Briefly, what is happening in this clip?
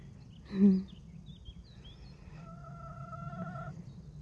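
Chickens calling a few times.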